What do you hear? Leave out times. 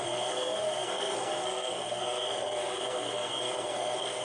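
Electric stand mixer running steadily at speed, its beater turning cake batter in a stainless steel bowl with a constant motor whir.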